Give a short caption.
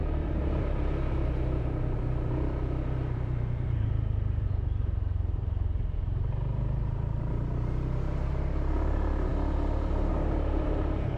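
Honda PCX 150 scooter's single-cylinder engine running under way, with steady road and wind noise, as the scooter is ridden.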